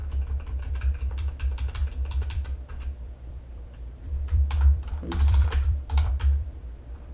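Computer keyboard being typed on in quick runs of key clicks with short pauses, as a terminal command is entered, over a steady low hum.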